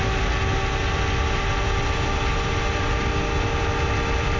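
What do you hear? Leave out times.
Talaria Sting R electric dirt bike accelerating.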